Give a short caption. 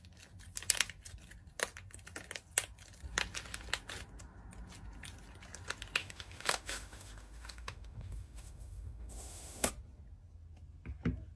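Crisp chocolate shell of an ice-cream bar crackling and snapping as fingers break it apart.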